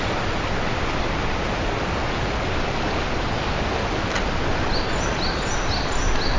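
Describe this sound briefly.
Steady rushing outdoor noise, with a small bird repeating short runs of high chirps several times and a few sharp clicks.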